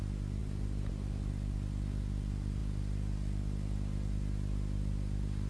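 Piston engine of a propeller aircraft running at a steady pitch: a low, even drone that does not rise or fall.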